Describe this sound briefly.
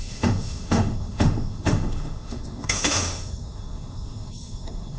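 Metal clicks and scraping as an ultrasonic welding horn is screwed by hand onto the machine's booster.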